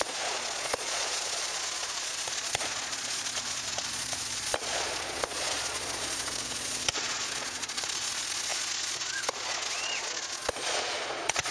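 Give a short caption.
Aerial fireworks going off in a dense, continuous run of bangs and crackling as shells burst one after another.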